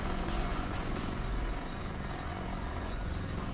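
A steady, low rumble from a sound-design soundscape, with most of its weight in the bass and little high end.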